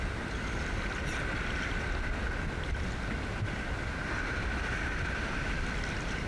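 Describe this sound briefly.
Sea water sloshing and lapping at the surface right around the microphone.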